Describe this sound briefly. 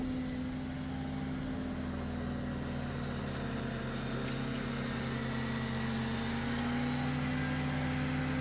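Walker T25i zero-turn mower with its leaf vacuum running: the engine runs steadily with a high, steady whine from the collection blower as it picks up fallen leaves.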